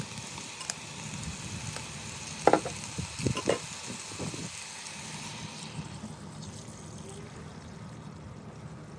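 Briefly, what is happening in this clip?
Food sizzling in hot oil in a cooking pot, a steady hiss with scattered sharp clicks.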